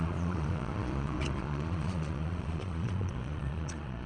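Steady low rumble of outdoor background noise, with a couple of faint short clicks about one and a half seconds in and near the end.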